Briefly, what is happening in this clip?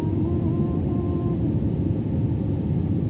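Steady roar inside a jet airliner's cabin on approach: engine and airflow noise, low and even throughout.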